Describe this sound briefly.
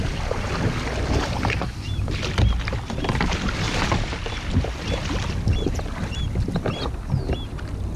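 Kayak being paddled across calm water: repeated paddle strokes splashing and dripping, with scattered knocks of the paddle or gear against the hull over a steady low rumble.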